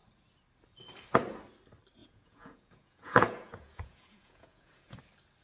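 Tableware clacking while eating: a metal spoon knocks against a ceramic bowl twice, sharply, about two seconds apart, with a couple of quieter taps after.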